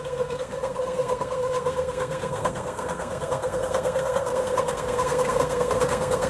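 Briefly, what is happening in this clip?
The 7¼-inch gauge miniature steam locomotive No. 12 "Pioneer", a 4-6-2, working a passenger train.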